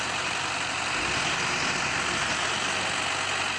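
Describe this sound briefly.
A farm tractor's diesel engine and a milk truck's engine running hard as the tractor tries to tow the truck out of deep mud.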